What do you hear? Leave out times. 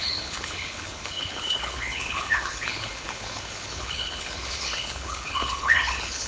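Several wild birds chirping and calling in short rising notes over a steady low background rumble.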